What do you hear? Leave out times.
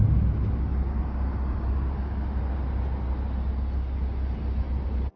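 City street traffic noise.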